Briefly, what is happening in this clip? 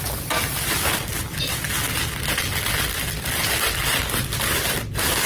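Tissue paper being unwrapped by hand, crinkling and rustling with a steady run of small crackles.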